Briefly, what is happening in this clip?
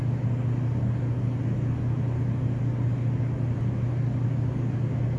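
A steady low hum, unchanging throughout.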